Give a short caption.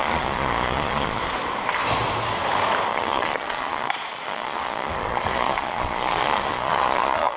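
Hockey skate blades scraping and gliding on the ice in a steady run of noise, heard from a helmet-mounted camera, with scattered sharp clicks from sticks and puck.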